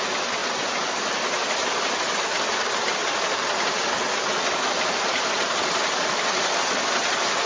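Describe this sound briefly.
Rice combine harvester running steadily, a loud, even mechanical din from its engine and machinery.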